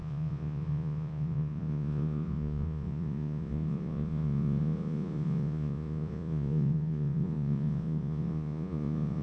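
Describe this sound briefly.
Motorcycle engine running steadily at a constant cruising speed, with a low, even hum, ridden through a concrete tunnel.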